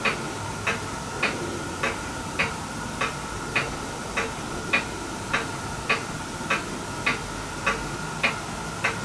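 A clock ticking steadily at a little under two ticks a second, with a faint steady high tone underneath.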